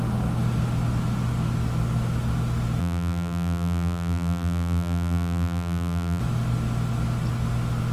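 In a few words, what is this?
hum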